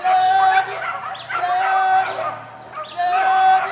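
Hunting dogs baying in a boar chase: long, drawn-out bays repeating about once a second, with several dogs calling over one another.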